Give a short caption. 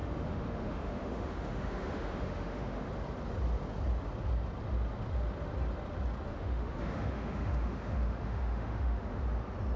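Heavy lorry diesel engines, from Mercedes-Benz Actros and MAN tractor units, running as they pull away in a queue.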